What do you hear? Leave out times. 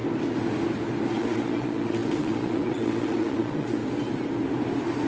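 Steel coil slitting line running: a steady machine drone with rattling clicks of steel strip.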